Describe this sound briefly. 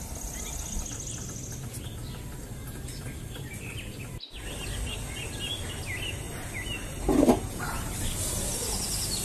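Birds chirping over a steady outdoor background hiss.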